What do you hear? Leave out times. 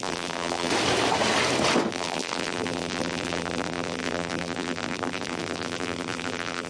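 A Subaru driving through a shallow, rocky creek crossing: engine running low, tyres splashing through water and crunching over stones, with a few sharp knocks.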